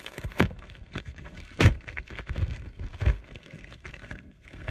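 Protective packaging being pulled and torn open by hand: irregular crinkling and tearing, with a few knocks and thuds, the loudest about two seconds in.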